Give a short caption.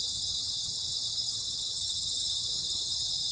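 Steady high-pitched chorus of crickets.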